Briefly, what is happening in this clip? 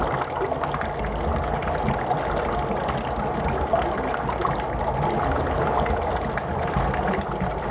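A steady rushing, watery noise with faint scattered ticks throughout.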